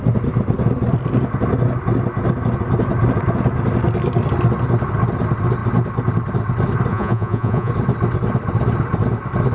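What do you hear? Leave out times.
A 427 stroker V8 in a 1969 Mustang Mach 1 idling steadily, heard from under the car beside the exhaust pipes.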